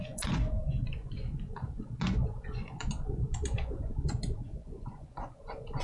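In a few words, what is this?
clicks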